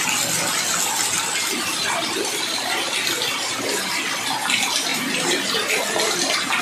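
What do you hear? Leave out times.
Rain falling steadily onto a flooded street, a constant hiss of drops spattering the standing water.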